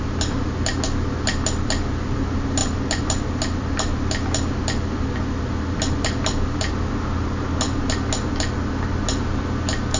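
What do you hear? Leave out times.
Computer mouse clicks, often in quick pairs of press and release, coming irregularly as the mouse button picks and drags points, over a faint steady low hum.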